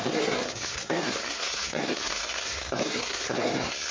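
Fireworks display: aerial shells bursting in quick succession, about one bang a second, over a continuous dense crackle.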